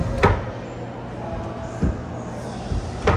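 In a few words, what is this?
knock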